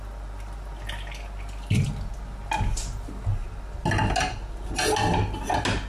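Jaggery water trickling and dripping through a small steel strainer into a pot of rice, then a string of short metal clinks and knocks as the steel strainer and vessels hit against each other and the pot.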